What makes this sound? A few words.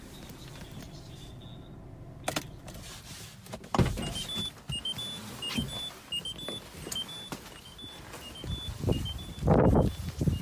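car door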